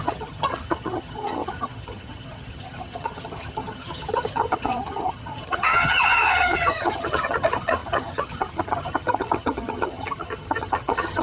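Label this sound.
rooster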